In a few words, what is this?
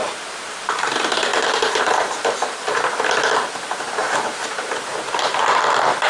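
cardboard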